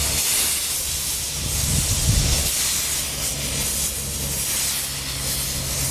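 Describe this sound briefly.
Krauss-built 0-4-0 steam tank locomotive 'The Bug' hissing steam from its open cylinder drain cocks as it moves slowly past.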